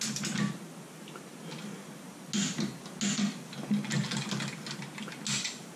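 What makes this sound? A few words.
torque wrench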